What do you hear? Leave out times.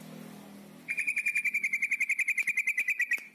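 A swelling whoosh.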